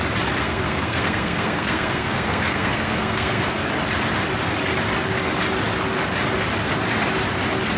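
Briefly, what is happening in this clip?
Square-bottom paper bag making machine with handle unit running: a steady, dense mechanical clatter with rapid regular clicks over a faint hum.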